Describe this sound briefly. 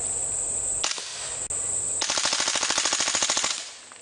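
Suppressed shots from a Rock River Arms LAR9 9mm carbine with an MP5SD-style silencer: three single shots.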